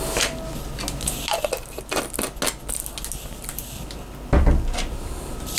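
Tabletop handling of small plastic items, such as a pen-type TDS meter and its cap: a quick run of light clicks and taps, then one heavier thump on the table about four and a half seconds in.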